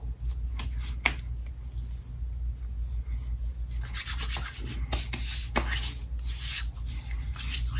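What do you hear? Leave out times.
Hands rubbing aftershave balm between the palms and over the face and neck, a soft rapid swishing.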